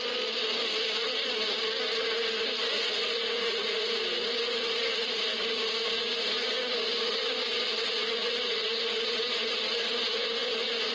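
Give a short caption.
Many honeybees in flight around their hive, a steady, unbroken buzzing hum.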